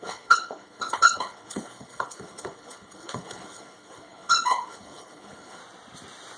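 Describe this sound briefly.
Young puppy giving a few short, high-pitched yips and little barks while tugging at a toy during play.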